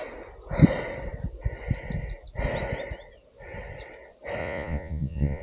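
A mountain-bike rider's heavy breathing, a loud breath about once a second, with short low knocks and rattles from the bike bumping along a rough, muddy trail.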